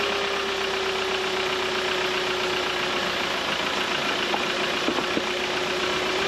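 Car running slowly along a narrow lane: steady engine hum with a constant whine that rises slightly near the end, and a few light knocks about four to five seconds in.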